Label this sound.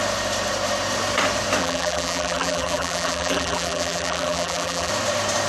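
wood lathe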